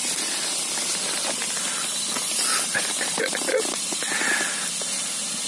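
Wood campfire burning with a steady hiss and scattered sharp crackles, one loud snap about three and a half seconds in.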